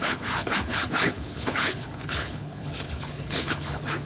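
Nylon mesh dish scrubber, worked by rubber-gloved hands, scrubbing a wet, soapy football jersey in quick back-and-forth strokes. It makes a run of scratchy swishes, about two or three a second, with a short pause in the middle. The hot soapy water is lifting the cracked sponsor print off the shirt.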